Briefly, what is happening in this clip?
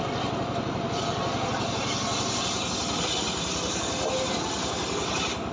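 Homemade engine-driven circular saw (gergaji srekel) ripping a teak log.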